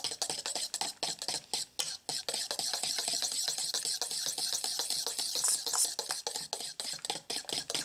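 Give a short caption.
A fork stirring powdered cocoa mix and heavy cream in a stainless steel bowl.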